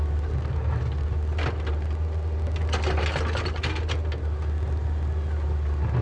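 Yanmar ViO50 mini excavator's diesel engine running steadily while its bucket digs and scrapes into soil, with crunching of dirt and clods three times. The longest and loudest crunch comes about two and a half seconds in.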